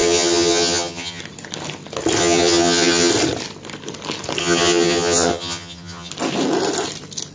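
Kefir being whisked in a bowl: four separate bursts of sloshing and stirring, each about a second long, with a sharp tap a little past the middle.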